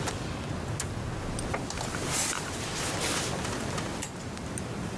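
Wind rumbling on the microphone, with scattered light clicks and taps.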